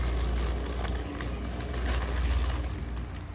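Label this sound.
paper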